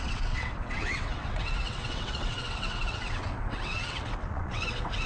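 Electric motor of a radio-controlled monster truck whining in three stretches as it is driven, the pitch wavering with the throttle, over a steady low rumble.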